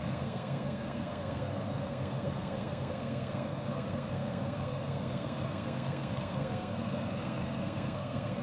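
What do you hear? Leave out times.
Steady low mechanical hum with several fixed pitches and a light hiss, unchanging throughout, heard over a pot of ramyeon broth simmering on the stove.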